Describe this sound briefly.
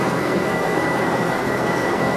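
Steady drone of an SR.N4 hovercraft under way, heard inside its flight deck: its four Rolls-Royce Marine Proteus gas turbines driving the propellers and lift fans, a thin high whine over a low hum.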